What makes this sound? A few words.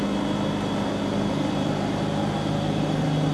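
food chopper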